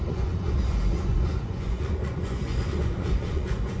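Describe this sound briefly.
DB Cargo freight train of empty box wagons rolling past over a stone bridge, wheels rumbling and clattering on the rails.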